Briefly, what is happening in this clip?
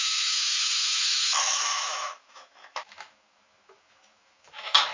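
Corded angle grinder with an abrasive disc grinding the threaded steel screw of a leg vise, running steadily in three long stretches with its pitch wavering, broken by short silences. It opens with a few hammer blows on hot steel at the anvil.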